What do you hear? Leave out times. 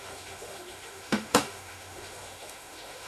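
Sharp knocks of hard kitchen items handled on a table.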